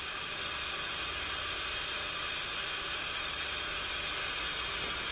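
Weller WTQB1000 rework station's vacuum pick-up running, holding a QFN chip on its nozzle: a steady hiss of air with a low hum underneath.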